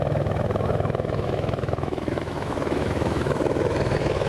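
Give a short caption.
Helicopter rotor and turbine engine running continuously as the helicopter flies in overhead.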